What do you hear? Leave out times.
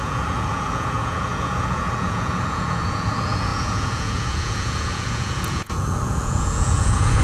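Airbus A320's twin jet engines spooling up for takeoff.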